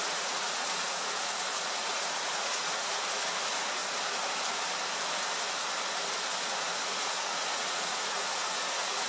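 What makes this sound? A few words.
rain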